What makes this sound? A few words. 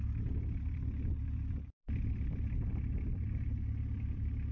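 boat engine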